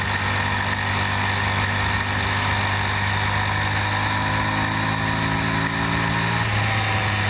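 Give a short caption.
Onboard sound of a KTM Super Duke's V-twin engine running at steady revs.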